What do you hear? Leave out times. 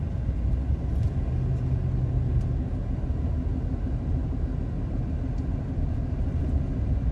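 Steady low rumble of a car driving at road speed, heard from inside the cabin: engine and tyre noise on the road.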